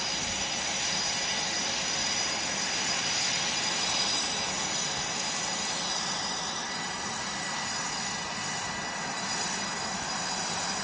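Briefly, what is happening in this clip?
Fighter jet's engines running as it taxis, a steady jet rumble with a high whine held throughout.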